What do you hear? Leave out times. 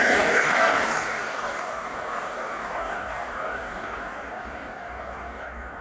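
EP07 electric locomotive and its Intercity passenger coaches passing at speed.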